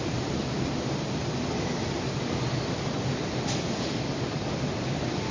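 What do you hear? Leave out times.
Steady rushing air-and-machinery noise of a robotic paint spraying booth.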